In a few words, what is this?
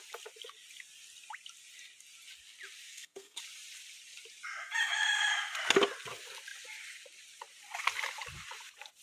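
animal call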